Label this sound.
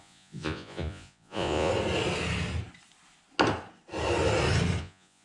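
grout scraping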